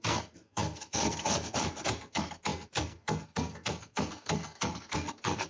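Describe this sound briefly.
Frost being scraped off the inside walls of a chest freezer with a wooden-handled scraper.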